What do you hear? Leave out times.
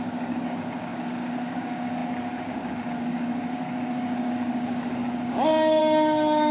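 Fire engine's diesel engine running with a steady hum, growing louder as the truck pulls out.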